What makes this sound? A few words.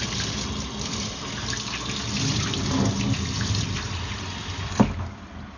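water tap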